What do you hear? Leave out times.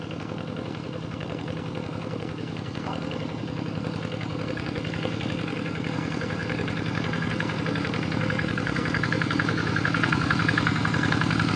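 Two-wheel hand tractor's single-cylinder diesel engine running steadily as it drives its iron cage wheels through a flooded rice paddy, growing steadily louder as it approaches.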